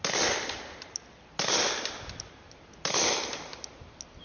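Three suppressed .22 LR shots from a Beretta 21A tip-up pistol fitted with a suppressor, about a second and a half apart, each a sharp report that fades quickly.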